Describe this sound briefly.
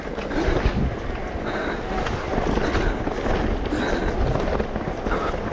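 E-mountain bike ridden along a rough trail: wind rushing over the camera microphone over a low rumble of tyres on dirt, with irregular rattles and knocks from the bike.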